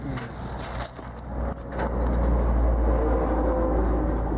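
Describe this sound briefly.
Crunching and clattering of gravel and camera handling as someone moves around a parked scissor lift, full of short knocks.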